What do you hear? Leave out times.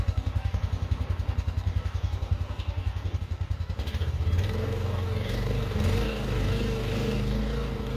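Walk-behind two-wheel tractor's engine running as it drives a rotary tiller and ridging plough through the soil to form a raised bed.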